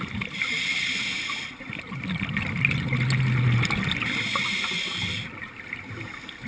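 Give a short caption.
Scuba breathing underwater through a regulator.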